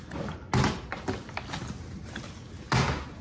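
Plastic water bottle being flipped and landing on a kitchen countertop: two sharp thuds about two seconds apart, with a few fainter taps between.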